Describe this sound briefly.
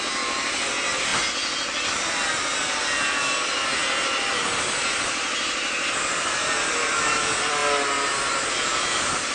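Steady hiss of compressed air from a gravity-feed paint spray gun, spraying paint through a stencil.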